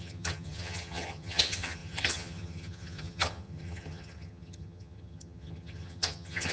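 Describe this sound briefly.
Hands kneading and squeezing slime packed with foam beads and plastic beads: irregular crackling, squishing and popping in clusters, some pops sharp and loud, over a faint low hum.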